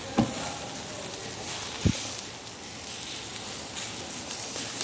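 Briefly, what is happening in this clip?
Skewers of lamb liver and sheep-tail fat sizzling over hot charcoal: a steady hiss with scattered small pops. A few sharp knocks stand out.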